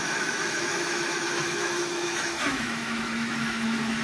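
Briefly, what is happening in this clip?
High-powered countertop blender running, puréeing a thick avocado dressing while a tamper pushes the mixture down onto the blades.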